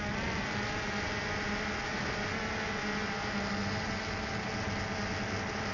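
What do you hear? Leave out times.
DJI Phantom 2 quadcopter's four brushless motors and propellers whining steadily as it hovers and flies, heard from the camera on board.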